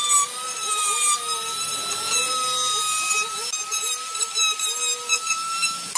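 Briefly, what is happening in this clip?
Electric die grinder with a carving bit cutting into wood, running with a high steady whine. Its pitch dips briefly several times as the bit bites and the motor is loaded.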